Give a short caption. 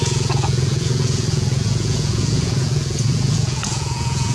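A small engine running steadily: an even low drone, with a few sharp ticks and brief thin high tones over it.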